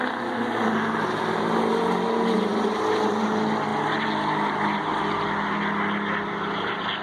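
Two diesel pickup trucks racing down a drag strip at full throttle, with the steady drone of their engines as they pull away.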